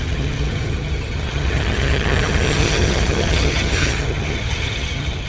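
Wind buffeting the microphone of a kitesurfer's action camera over the steady hiss and rush of the board planing through choppy water and spray.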